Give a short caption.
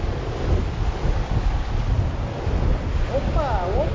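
Wind buffeting the microphone over heavy surf breaking against the pier's pilings in a rough, storm-swelled sea: a steady, gusting rumble throughout.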